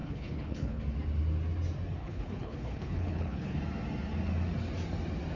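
Low rumble of wind and handling noise on a handheld phone microphone, rising and falling, with a few faint clicks.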